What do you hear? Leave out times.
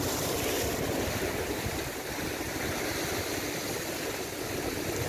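Sea surf washing against shoreline rocks, with wind buffeting the microphone.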